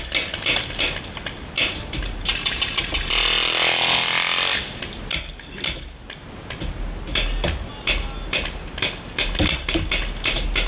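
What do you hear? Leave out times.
Paintball markers firing across the field: scattered single shots and quick strings of sharp pops.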